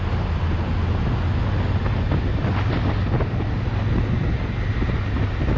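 Motorcycle engine running at a steady, low hum while riding, with wind rushing over the helmet-mounted microphone.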